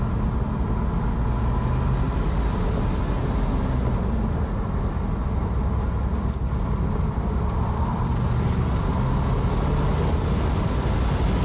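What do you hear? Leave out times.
Tesla Model S Plaid at racing speed, heard from inside the cabin: a loud, steady rumble of tyre, road and wind noise. The hiss grows as the car builds past 100 mph.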